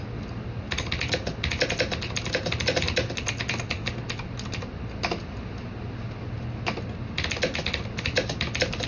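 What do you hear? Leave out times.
Dataluxxx keyboard being typed on.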